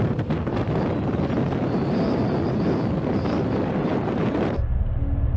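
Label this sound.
wind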